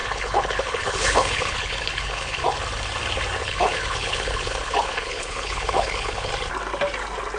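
Soaking water trickling steadily from the outlet pipe of a paddy-parboiling drum into a brass basin, with a few faint ticks. The water is being drained off the paddy after four hours of soaking.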